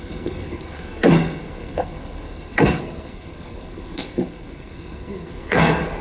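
Plumbing work on a clogged drain: three loud bangs with short ringing tails and a few lighter knocks, like tools striking pipes. A voice sounds near the end.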